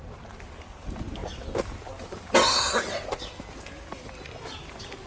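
A person coughing once, loud and short, about two and a half seconds in, over a low outdoor background with a few faint clicks.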